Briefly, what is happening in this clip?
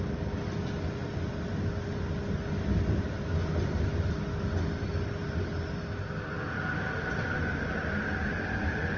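SkyTrain car running on its guideway with a low steady rumble and the whine of its linear induction motors.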